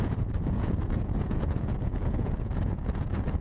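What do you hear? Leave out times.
Steady wind rush and buffeting on a microphone mounted on the roof of a moving car, over the low rumble of the car travelling down the runway.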